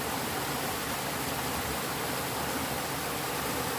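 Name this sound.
rushing noise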